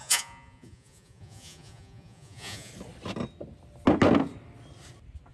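Hand tools working on a forklift's wheel and drum-brake assembly: a sharp metallic hammer strike just after the start, some scraping around two and a half seconds in, then two heavy metal knocks about three and a half seconds in.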